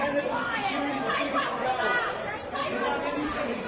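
A crowd of people talking and calling out over one another, a steady mass of overlapping voices with no single speaker standing out.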